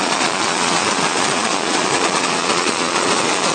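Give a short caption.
Mountain stream rushing steeply down over rocks as a cascade of white water: a steady, unbroken rush of splashing water.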